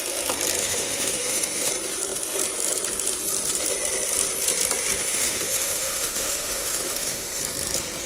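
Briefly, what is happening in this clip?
Model railway locomotives running on the track: the whir of a small electric motor and gears, with fast clicking and rattling of the wheels over the rails.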